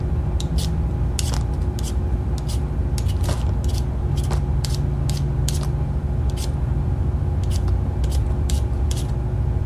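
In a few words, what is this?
vegetable peeler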